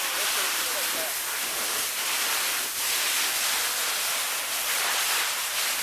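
Steady hiss of snow rubbing against a camera as it slides down a snow slope.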